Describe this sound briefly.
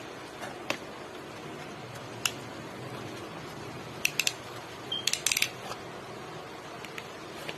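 Sharp plastic clicks from a helmet's ratchet head-size adjustment dial and toothed straps being turned and handled. The clicks are scattered singles and pairs.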